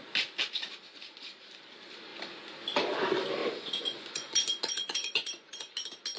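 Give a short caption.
Metal spoon clinking against a drinking glass, the glass ringing briefly after many of the strikes. A run of quick clinks.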